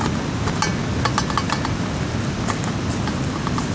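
Light metal clinks and taps of a bread pan knocking against the aluminium pot it sits in, as dough is pressed into the pan by hand. There is a quick run of clicks about a second in and a few scattered taps near the end.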